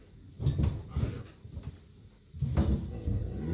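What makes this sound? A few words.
dog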